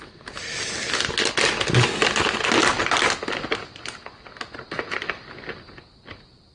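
Plastic soft-bait packet crinkling as hands open it and rummage inside. It is loudest in the first few seconds, thins out, and stops about six seconds in.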